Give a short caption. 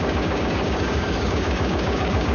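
Early hardcore (gabber) track in a DJ mix: a fast run of rapid, evenly repeated distorted hits with heavy bass, starting abruptly.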